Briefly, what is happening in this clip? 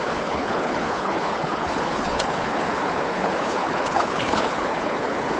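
Steady rush of a shallow, rocky creek flowing.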